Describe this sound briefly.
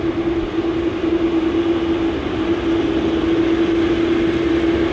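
Airliner engines running.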